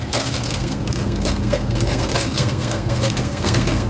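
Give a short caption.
Aluminium foil crinkling in irregular rapid crackles as it is stretched over a stainless steel bowl and crimped down around the rim by hand.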